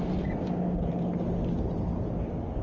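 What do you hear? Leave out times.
Wind rumbling on the microphone over a steady low hum.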